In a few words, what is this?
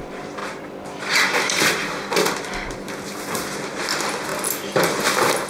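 handling noise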